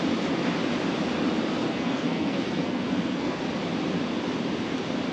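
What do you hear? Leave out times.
Steady rumbling background noise of a large warehouse store's interior, with no distinct events standing out.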